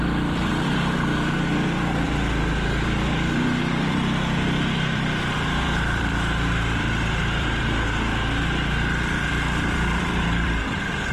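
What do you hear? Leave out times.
Small engine of a karakat, a home-built off-road vehicle on low-pressure tyres, running steadily under way.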